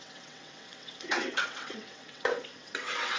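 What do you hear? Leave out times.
Freshly added sliced onions frying in hot oil in a pan, sizzling steadily, as a spoon stirs them in several quick scraping strokes against the pan.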